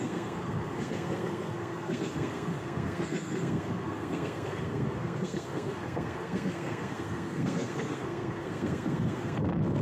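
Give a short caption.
Passenger train running at speed across a long rail bridge, heard from aboard through an open door or window: a steady rumble of wheels on rails with frequent, unevenly spaced clicks from the wheels over the rail joints.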